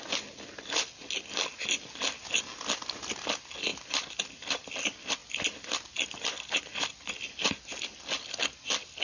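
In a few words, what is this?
chewing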